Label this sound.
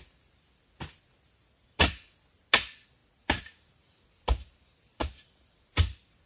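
chopping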